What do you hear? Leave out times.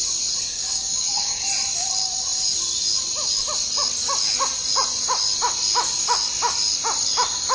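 Nature recording.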